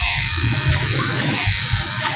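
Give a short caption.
Electric hair clippers buzzing steadily as they cut short hair, worked over a comb.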